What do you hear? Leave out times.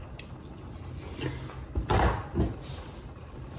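Kitchen handling noises at the stove: a few short knocks and clatters of containers and cookware.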